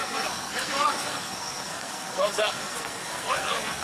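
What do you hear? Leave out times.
Several people's voices calling out and talking at a distance, over steady outdoor background noise.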